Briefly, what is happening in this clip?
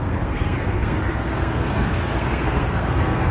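Woodland ambience.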